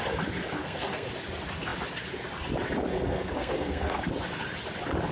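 Goods train's wagons running past close by: a steady rumble with the irregular clatter and knocks of steel wheels on the rails, and wind buffeting the microphone.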